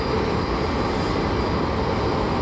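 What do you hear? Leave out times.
Jet airliner engines running, a loud steady rush of noise without breaks.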